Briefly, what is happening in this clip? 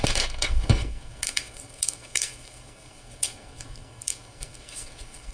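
Plastic glow sticks and a plastic handle connector handled on a table: an irregular run of light clicks and taps, with a few longer rustling stretches.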